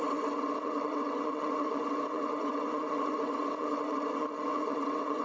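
Radio-controlled scale model Liebherr 956 excavator running, its hydraulic pump drive giving a loud, steady, even whine.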